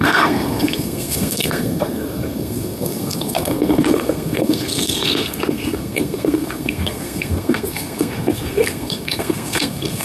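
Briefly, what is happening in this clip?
Close-miked chewing of soft chocolate cake: wet mouth clicks and smacks, many small ones in quick succession.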